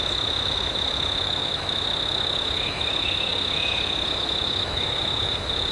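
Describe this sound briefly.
An insect trilling steadily at one high pitch, with a slight regular pulse, over faint outdoor ambience; a few faint short calls come and go in the background.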